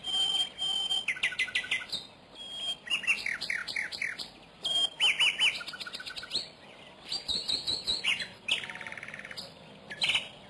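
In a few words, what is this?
bird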